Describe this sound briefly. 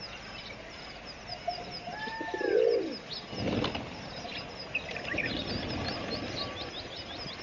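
Rock pigeons cooing, low notes that come again and again, over a steady high twittering of small birds.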